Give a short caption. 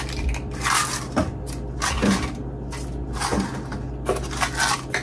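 Plastic tubs and containers being handled and set down on refrigerator shelves.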